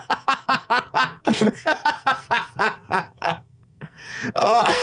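A person laughing in a rapid run of short bursts for about three and a half seconds, then a breath and a voiced 'oh' near the end.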